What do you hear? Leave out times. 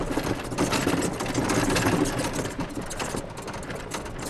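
Electric golf cart driving over a rough dirt and gravel track, its body rattling in a dense, rapid clatter over the bumps.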